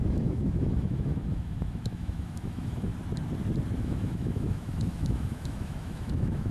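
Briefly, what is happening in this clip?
Strong thunderstorm wind gusting across the microphone.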